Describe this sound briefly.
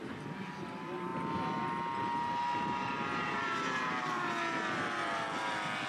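Radio-controlled RV-4 model aeroplane flying overhead.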